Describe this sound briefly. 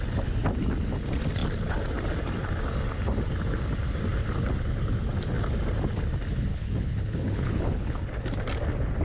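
Heavy wind buffeting the microphone during a mountain-bike ride on a dirt singletrack, with scattered clicks and rattles.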